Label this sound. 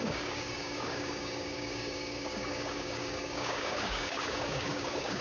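swimming splash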